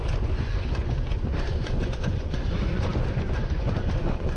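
A cyclocross bike ridden fast over bumpy grass, heard from a camera mounted on the bike: a steady low rumble of wind on the microphone and tyres on turf, with frequent small clicks and rattles from the bike.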